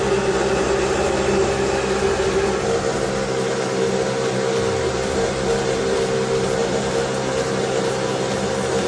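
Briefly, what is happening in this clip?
Small 12 V DC fan of a homemade drum air cooler running with a steady hum.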